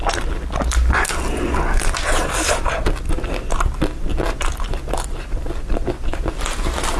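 Close-miked crunching and chewing of an ice cream cone's crisp wafer tip: repeated sharp bites and crackles with wet mouth sounds between them.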